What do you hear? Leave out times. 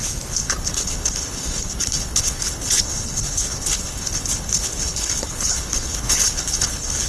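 Wild boars rooting through dry leaf litter: scattered rustling and crunching of leaves over a steady high-pitched hiss.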